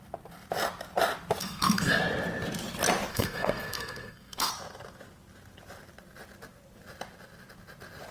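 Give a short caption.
Utility knife cutting vinyl lino flooring along the edge: a series of short cutting strokes with pauses between, and two sharp clicks.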